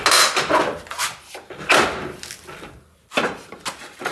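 Jeep Wrangler JL factory front bumper clunking, rattling and scraping against its mounts as it is tugged by hand, in a string of irregular knocks; it is stuck on a bent mount and won't slide off.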